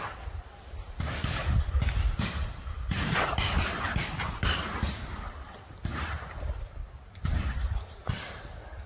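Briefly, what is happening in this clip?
Shotgun shots at a driven pheasant shoot: many sharp reports at irregular intervals, some close together, over a steady rushing background.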